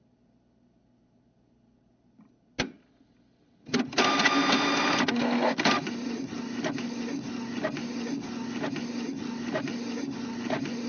Sound effects > Objects / House appliances
printing homework on Canon Pixma TR4720
Printing an 8 page Homework assignment on the Canon TR4720 printer. Doublesided printing was enabled, creating a different sound. In all, 4 pieces of paper were printed. To get this sound, my printer expert friend placed two small microphones inside the printer facing away from each other. Please do not attempt this yourself. I had a technician assist me in getting these recordings. Thank you.
Canon, TR4720, Canon-Pixma, computer, printer, office, Ink-jet, robotic